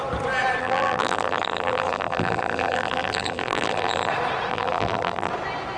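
Tennis balls being struck with rackets and bouncing on the court: a few dull thuds and sharper hits, spaced a second or two apart, under indistinct voices.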